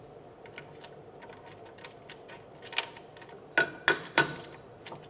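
Small metal clamps and a T-handle hex key clinking and knocking on a CNC machine's metal bed as a wooden blank is clamped down: light clicks throughout, with a few sharper ringing metallic knocks from about two and a half to four seconds in. A low steady hum runs underneath.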